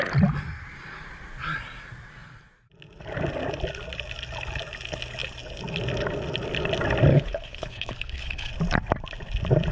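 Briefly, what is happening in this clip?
Underwater water noise heard through a camera housing, with scattered clicks and knocks.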